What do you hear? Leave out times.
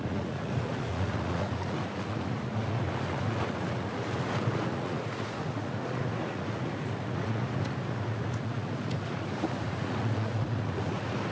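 Outboard-powered bowrider (Starcraft SVX 191, single Yamaha 115) running through rough inlet chop, its engine droning under the steady rush and splash of breaking waves and spray, with wind buffeting the microphone.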